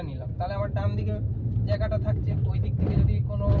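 Steady low engine and road hum heard from inside a Suzuki car's cabin as it drives slowly, with voices over it and a brief swell of noise about three seconds in.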